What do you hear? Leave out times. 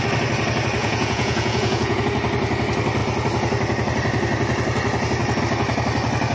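Power tiller's single-cylinder diesel engine running steadily under load, with an even, rapid chugging beat, as the tiller works through a muddy paddy.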